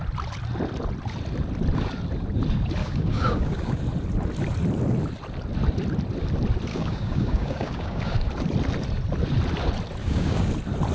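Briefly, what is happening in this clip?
Wind buffeting the microphone: a loud, steady low rumble with irregular gusts.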